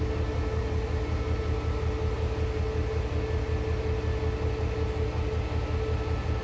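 CRRC Qishuyan diesel-electric locomotive idling steadily: a deep, even engine rumble with a constant mid-pitched hum on top.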